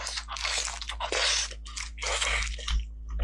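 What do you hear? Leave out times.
Close-miked chewing and biting of braised pork skin rolls: many short, irregular mouth clicks and smacks in quick clusters, over a low steady hum.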